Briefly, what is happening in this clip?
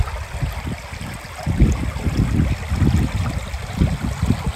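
Shallow creek water trickling over stones.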